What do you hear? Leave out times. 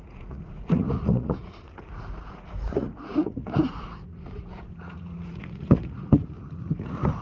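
Mountain bike riding with wind rushing over the microphone, tyres rolling and the bike rattling over pavement and dirt.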